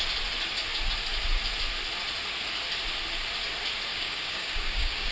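Room tone: a steady low hiss with a faint low rumble.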